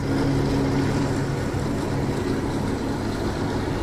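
A steady low mechanical hum, like an engine idling, with two held tones that ease off about halfway through.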